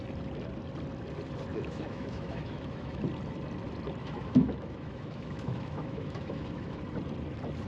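Water sloshing and lapping against the hull of a small drifting boat, with one sharp knock about four and a half seconds in and a few fainter knocks.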